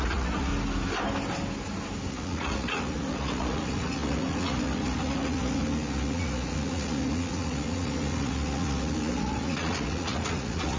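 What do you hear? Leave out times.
Hydraulic pump of a radio-controlled Komatsu PC360 model excavator running with a steady whine over a low hum.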